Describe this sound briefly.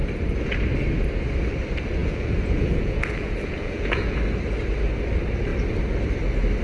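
Outdoor street ambience: a steady low rumble with a few faint sharp clicks.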